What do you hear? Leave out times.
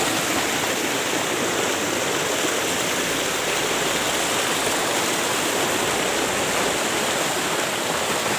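Mountain stream rushing over boulders, a steady even rush of water.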